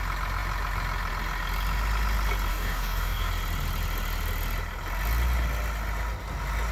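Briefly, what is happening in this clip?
A heavy 4x4 camper truck's engine running under load as it crawls over rough ground.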